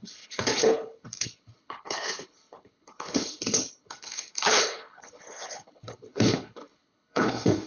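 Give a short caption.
Plastic shrink-wrap and foil wrapping crinkled and torn while a cardboard trading-card box is opened and its packs handled.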